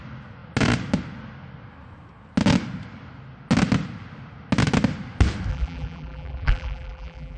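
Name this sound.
fireworks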